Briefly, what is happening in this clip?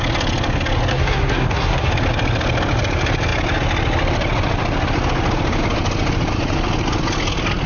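A Class 33 and Class 24 diesel locomotive pair hauling a passenger train past, engines running under power.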